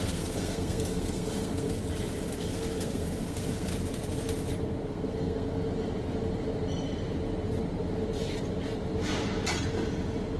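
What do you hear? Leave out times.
Steady roar of a welding booth's fume-extraction blower, with a constant hum.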